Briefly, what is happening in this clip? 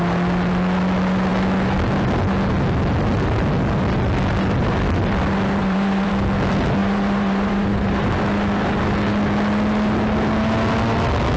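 Kawasaki ZX-6R inline-four sport-bike engine running under load, with loud wind noise over the microphone.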